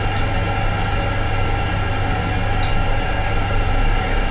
The leaky tap in the old bathroom, Reading, UK - Leaky old tap
The now extinct sound of the leaky tap in our old bathroom. Before the recent re-fit, our bathroom tap was constantly pouring water away. We had to secure a flannel around it with a rubber band, to channel the heavy leak into the bath and to stop water from going back into the faucet and leaking down through the bath into the electric system of the lights in the kitchen below, thus tripping the fuse-box! So we had constantly this sound. The long, slow, eternal hiss of the bathroom tap leaking. It's stopped now and we have a fancy new bathroom, but it has changed the way the house sounds to remove the bath and get rid of this leaky faucet which was a sonic feature of daily life for some months round here.
7 January